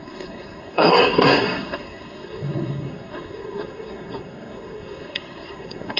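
Metal spoon clinking and scraping against a plate in two quick strokes about half a second in, then quiet chewing with a few faint clicks of cutlery.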